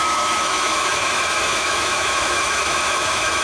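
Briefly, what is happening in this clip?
A small electric blower motor running steadily.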